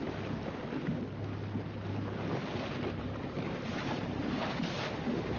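Center-console fishing boat running across calm water: a steady rush of wind on the microphone and water along the hull, with a low steady engine hum underneath.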